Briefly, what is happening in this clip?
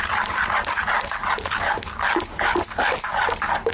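Spoon stirring thick ragi (finger millet) batter in a steel bowl: quick, even swishing and scraping strokes as soda is mixed in.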